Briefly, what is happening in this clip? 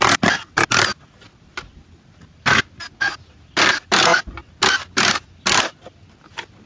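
Wooden concrete-form boards being pried and pulled off a cured concrete wall: about twenty short, sharp scraping and cracking noises in an irregular run, with short pauses between them.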